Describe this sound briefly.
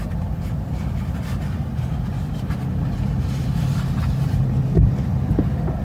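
Light rustling and crinkling of a food wrapper being handled, over a steady low hum. Two short dull thumps.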